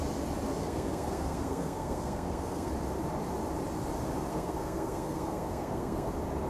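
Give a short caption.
SMRT C151 metro train heard from inside the carriage, running through a tunnel.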